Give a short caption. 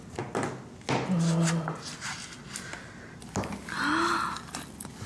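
Small handling sounds from opening an ice cream cup and scooping it into a mug: the lid being peeled and a metal spoon giving a few sharp clicks and scrapes. Two brief hums or grunts from the cook come in between.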